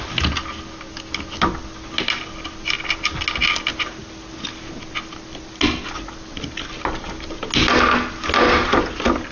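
Small plastic clicks and rustling as fingers pull little wire connectors off the circuit board inside an opened DJI Phantom 3 Standard remote controller, with a burst of louder handling of the plastic case near the end.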